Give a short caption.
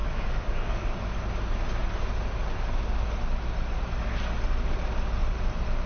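Mitsubishi Fuso 220 PS diesel truck driving, heard from inside its cab: a steady deep engine drone mixed with road noise.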